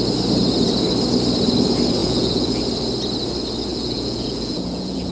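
Steady high chirring of insects over a low, steady rumble and hum of outdoor background noise.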